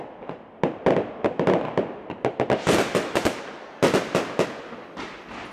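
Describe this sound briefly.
Aerial fireworks display: rapid volleys of bangs and crackles that come in waves, with a few brief lulls between salvos.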